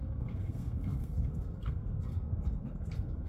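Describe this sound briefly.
A Jindo-mix dog chewing pieces of a horse-meat treat, small scattered clicks and smacks of its jaws, over a steady low hum.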